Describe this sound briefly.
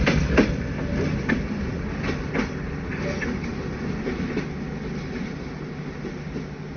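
Passenger train coaches rolling past on the track, their wheels clicking over the rail joints. The clicks thin out and the rumble fades as the train pulls away.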